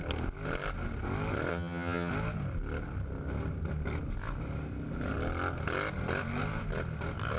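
A racing ATV's engine revs in quick, repeated surges as the throttle is worked over a rough, rutted dirt trail. The pitch rises again and again over a steady low rumble.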